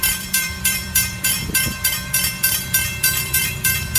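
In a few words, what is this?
crossing bell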